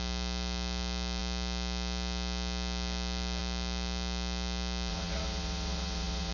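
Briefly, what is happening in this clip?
Steady 60 Hz mains hum with a stack of its overtones, electrical noise induced into the recording by powering the camera from its AC adapter: a ground problem.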